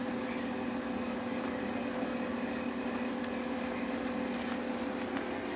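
Steady low mechanical hum with a constant low drone underneath.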